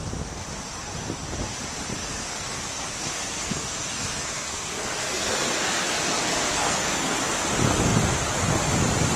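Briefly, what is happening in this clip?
Ocean surf washing onto a sandy beach as a steady hiss, with wind buffeting the camera microphone.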